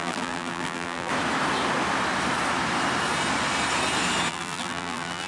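Steady hum of city road traffic.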